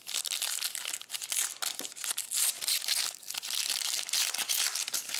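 Foil wrapper of a 2011 Prestige football card pack being torn open and crinkled by hand: a dense, continuous run of crackling and crinkling.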